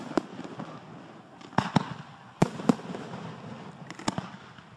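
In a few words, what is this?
fireworks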